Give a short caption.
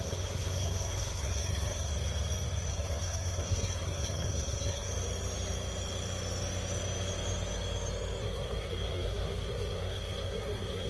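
Commuter train rolling in and braking to a stop. Its wheels click over rail joints, the clicks spacing out as it slows.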